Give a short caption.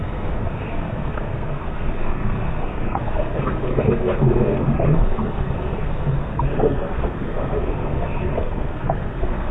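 Stream water bubbling and gurgling, recorded underwater and muffled, with many small pops and ticks.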